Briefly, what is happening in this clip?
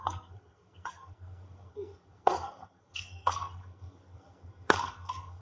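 Badminton rackets striking a shuttlecock in a doubles rally.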